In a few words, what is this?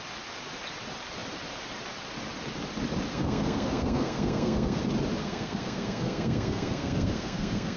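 thunderstorm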